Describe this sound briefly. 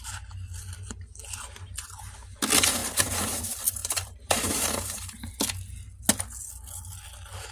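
Freezer frost being crunched and chewed, with scraping of frost by hand, in irregular crunchy bursts.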